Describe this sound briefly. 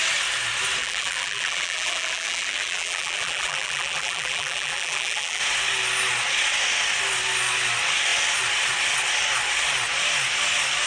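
Handheld power tool sanding carved pine wood, a steady high whirring hiss.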